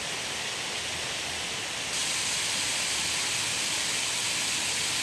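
Running water in a pond: a steady, even noise that gets louder and brighter about one and a half seconds in.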